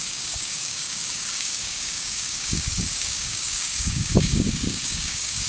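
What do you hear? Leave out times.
Thin waterfall streams falling down a basalt cliff and spattering onto rock and a pool in a steady hiss.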